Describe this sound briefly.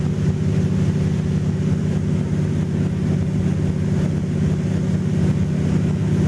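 Engine and propeller of a high-wing light aircraft droning steadily in cruise, heard inside the cabin, with an even low hum that holds constant pitch and level throughout.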